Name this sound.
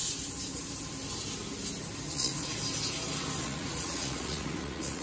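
aerosol spray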